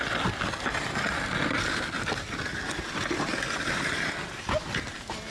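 Buffalo-drawn wooden plough scraping and breaking through dry, lumpy soil, with irregular knocks and thuds.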